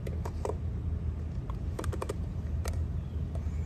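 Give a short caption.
Scattered light clicks and taps of a plastic trim tool and fingertips on a wheel centre cap as a vinyl overlay is pressed on.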